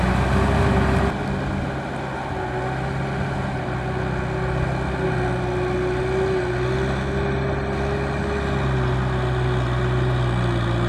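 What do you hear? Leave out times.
Kubota M6040 tractor's four-cylinder diesel engine running steadily under load as it tows a loaded trailer through mud.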